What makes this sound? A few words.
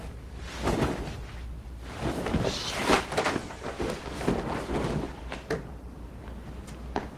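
clothes rustling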